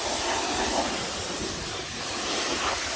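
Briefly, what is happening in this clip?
Pressure washer jet blasting water onto concrete and the stone fountain base: a loud, steady hiss of spray.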